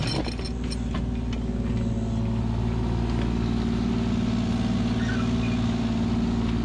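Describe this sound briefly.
Kubota U35-4 mini excavator's diesel engine running steadily while it digs in rock.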